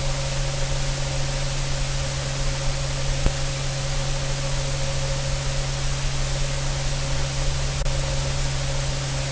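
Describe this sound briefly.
Steady, loud hiss like static, with a constant low hum and a thin steady tone beneath it, unchanging throughout.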